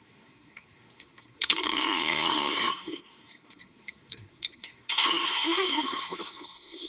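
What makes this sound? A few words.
adhesive strip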